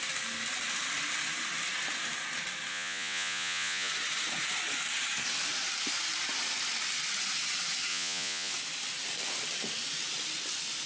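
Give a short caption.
KATO N gauge model train running on its track: a steady, fine rattling hiss of wheels and motor that swells and fades as the train passes, with a few sharp clicks.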